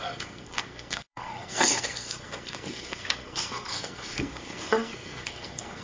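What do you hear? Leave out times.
A person chewing and smacking on mouthfuls of beef bulgogi and fried kimchi, close to the microphone, with frequent short wet clicks and crackles.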